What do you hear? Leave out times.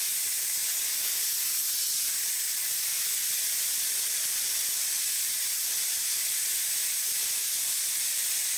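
Air plasma cutter torch cutting steadily through half-inch steel plate: a continuous even hiss of the plasma arc and air jet. The machine is running on 110 volts, so the cut goes slowly at the limit of its capacity.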